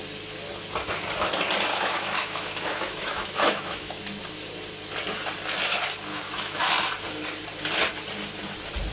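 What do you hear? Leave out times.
Chicken pieces frying in a pan with a steady sizzle, with scattered clinks and clatter of utensils and dishes.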